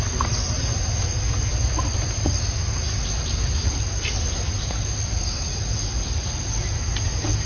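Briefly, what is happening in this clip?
Steady high-pitched insect drone, two close tones held without a break, over a low rumble. A few faint clicks and rustles.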